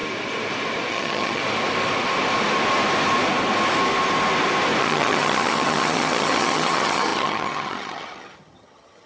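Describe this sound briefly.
RhB Ge 6/6 II electric locomotive approaching with freight wagons, its steady whine and the rumble of wheels on rail growing steadily louder.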